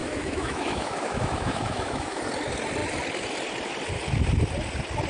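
Stream water running with a steady rushing sound, and a few low thumps about four seconds in.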